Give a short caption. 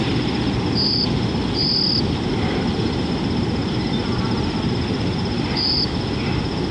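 Insects calling: a steady high-pitched trill.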